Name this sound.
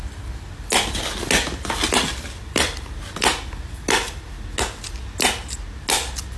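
clicking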